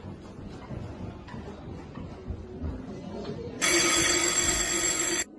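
Electric school bell ringing loudly for about a second and a half, then cutting off suddenly.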